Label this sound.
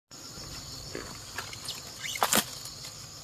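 engine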